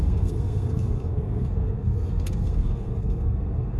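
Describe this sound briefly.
Steady low rumble of road and engine noise inside a moving car's cabin.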